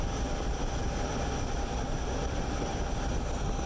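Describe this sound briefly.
Diesel trailer generator and a 12-ton Trane package HVAC unit running under cooling load, with compressor, condenser fan and blower on: a steady loud machine drone with air rushing from the supply duct.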